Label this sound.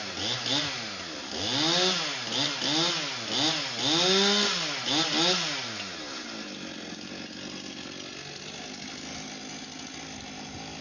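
chainsaw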